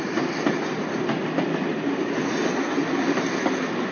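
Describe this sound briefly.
TER passenger train rolling past on the curved tracks below: a steady rumble of wheels on rail with rapid clicks of the wheels over the rail joints.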